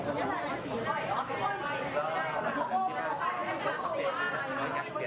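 Overlapping chatter of several voices talking at once.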